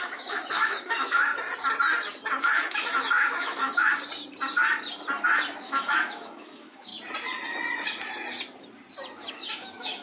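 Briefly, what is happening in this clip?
Chicken clucking: rapid, repeated short clucks.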